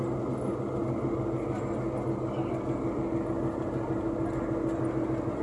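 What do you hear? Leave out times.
Bus engine droning with a steady low hum under constant road and wind noise, heard on board while the bus cruises along a highway.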